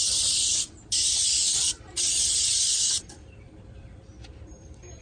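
Aerosol can of spray adhesive spraying in three bursts of about a second each, a steady high hiss, the first already under way at the start.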